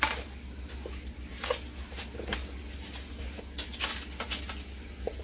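Spatula scraping and tapping on a lined baking sheet as chunks of potato and sweet potato are turned over: irregular light clicks and scrapes, over a steady low hum.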